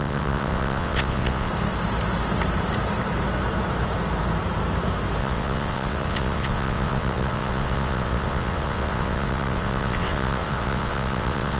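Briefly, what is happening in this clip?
Airbus A320-251N's CFM LEAP-1A turbofan engines at taxi power as the airliner taxis and turns toward the listener: a steady, even rumble, with a few faint clicks.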